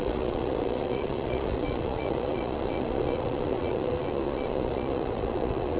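Steady night-time insect chorus, a constant high-pitched trill, over steady low background noise.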